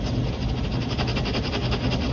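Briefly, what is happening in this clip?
Ballpoint pen hatching on sketchbook paper.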